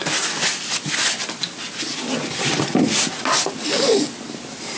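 Glued bookcloth being rubbed and smoothed down over the tray's board as it is turned in, a faint intermittent rubbing and rustling with small clicks and one sharp tap about three seconds in.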